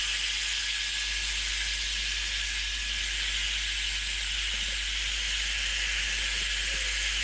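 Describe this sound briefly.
Electric heat gun running, a steady airy hiss from its fan blowing hot air.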